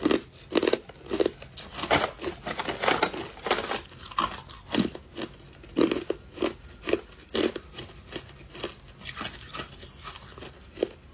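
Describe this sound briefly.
Hard clear ice being bitten and chewed.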